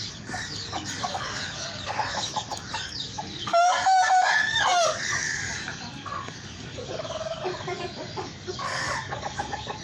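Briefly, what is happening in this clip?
Domestic chickens clucking continually.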